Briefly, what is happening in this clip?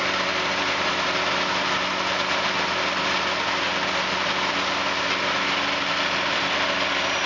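Trailer-mounted leaf vacuum running steadily: an engine drone under a loud rush of air through its intake hose as leaves are raked into it.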